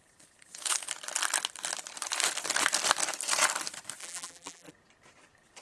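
Wrapper of a 2013-14 O-Pee-Chee hockey card pack crinkling as it is handled and opened. The crinkling starts about half a second in, runs for about four seconds and fades out.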